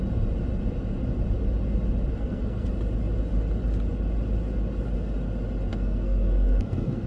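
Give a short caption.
Car driving: a steady low engine and road rumble.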